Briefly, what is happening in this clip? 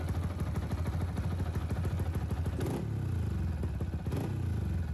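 A modified motorcycle engine idling with a loud mechanical clatter over the idle, the kind of noisy engine that is still tolerable rather than bad.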